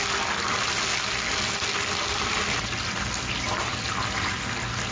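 Caramel and water syrup bubbling and sizzling in a nonstick pan while a silicone spatula stirs it, as the caramelised sugar dissolves back into the water. It eases off a little about halfway through.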